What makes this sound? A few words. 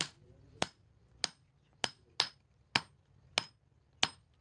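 hammer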